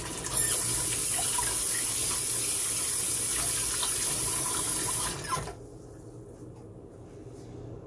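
Kitchen sink tap running as hands are washed under it, a steady rush of water for about five seconds, then turned off.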